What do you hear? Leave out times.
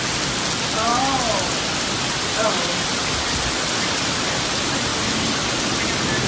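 Heavy rain falling steadily on wet asphalt pavement.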